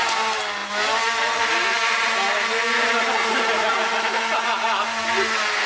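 Cordless Dremel rotary tool's brushed motor running flat out with a small propeller on its shaft, a steady buzzing whine at an even pitch. The small propeller gives too little thrust to lift the tool off its skids.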